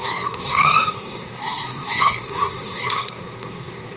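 A small bird chirping repeatedly: a string of short, arched chirps. Two sharp snips of scissors cutting through a broad leaf come about a second in and near the end.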